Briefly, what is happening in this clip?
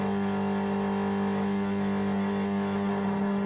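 SEC-E9 automatic key cutting machine's spindle motor running steadily while its cutter mills the first side of a car key blade, a constant motor hum with metal-cutting noise over it.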